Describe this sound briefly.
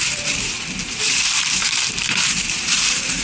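Thin clear plastic air cushion film being handled and crumpled by hand: a continuous crinkling and crackling full of small clicks.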